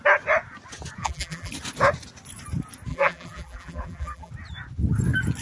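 A team of Alaskan sled huskies yelping in short, sharp cries while halted in harness: two quick yelps right at the start, then single ones about one and a half and two and a half seconds in. A low muffled rumble comes near the end.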